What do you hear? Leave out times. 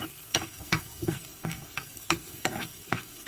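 Garlic and ginger sizzling in foaming butter in a frying pan, with a steady hiss.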